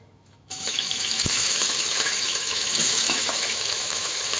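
Chopped red onions sizzling in hot cooking oil in a stainless steel pot: the frying starts suddenly about a second in and then runs on steadily, with a light knock shortly after it starts.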